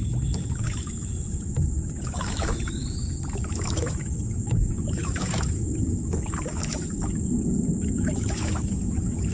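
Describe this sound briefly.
Kayak paddling.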